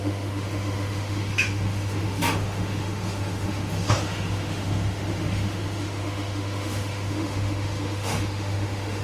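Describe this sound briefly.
Chicken being hand-breaded in flour.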